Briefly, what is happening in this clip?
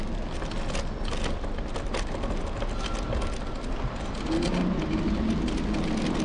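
City street sound from a moving electric scooter: a steady rumble of wind and road noise on the microphone with passing car traffic. A pitched whine rises and falls a few times.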